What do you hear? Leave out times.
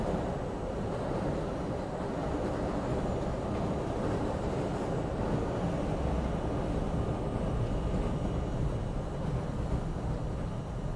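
New York City Subway J train heard from inside the front car: wheels rumbling and clattering on elevated track, growing steadily quieter as the train brakes into the station.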